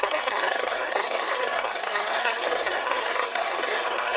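Steady static hiss from an HR2510 ten-metre transceiver's speaker: band noise with no voice coming through on the frequency.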